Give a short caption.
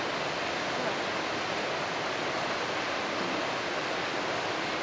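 Steady rushing roar of the Rhine Falls: a large volume of water pouring down and churning into white water, an even, unbroken noise.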